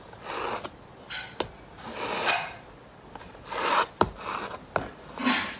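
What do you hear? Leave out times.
Palette knife scraping and dabbing acrylic paint onto a canvas pad: a series of short scraping strokes, with a few sharp taps of the blade on the surface.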